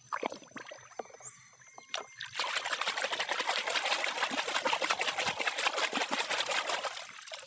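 Hand swishing a toy car hard in a basin of muddy water, a dense run of rapid splashing from about two and a half seconds in until shortly before the end. Before it come a few light knocks.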